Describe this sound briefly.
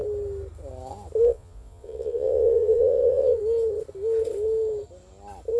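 Collared dove (puter) cooing.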